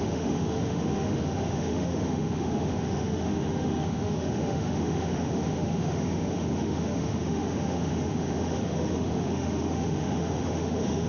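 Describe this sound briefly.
Steady drone of a high-wing turboprop airliner's engines and propellers heard inside the cabin, on final approach and over the runway threshold to landing.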